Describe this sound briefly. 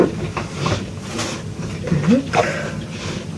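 Light clatter and rustling of things being handled on a kitchen counter and wiped with a cloth.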